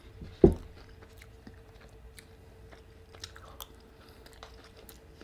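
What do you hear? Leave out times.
Close-miked chewing of a mouthful of fried boneless chicken wing.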